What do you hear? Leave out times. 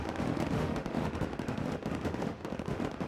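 Starmine fireworks barrage: many shells launched and bursting in quick succession with crackling, loud and without let-up.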